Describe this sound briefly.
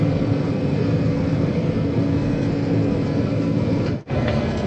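John Deere 9500 combine running steadily, heard from inside the cab, while its unloading auger pours shelled corn into a grain cart.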